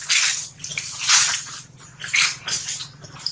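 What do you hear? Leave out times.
Dry leaf litter rustling and crackling in short bursts as macaques shift about and handle a baby monkey on the leaves.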